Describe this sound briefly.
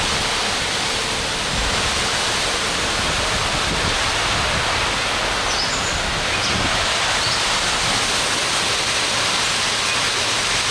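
Steady rush of water from Marymere Falls, a 90-foot waterfall: an even hiss with no pitch.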